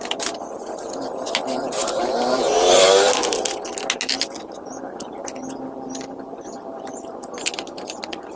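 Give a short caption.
Scattered clicks, taps and light scrapes of a metal ruler and fingers working a strip of soft clay on a wooden board.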